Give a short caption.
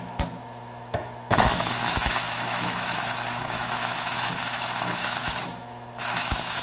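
Small 110-volt Smarter Tools stick welder running a 6013 rod at 70 amps on a steel plate. A few sharp cracks come as the arc is struck.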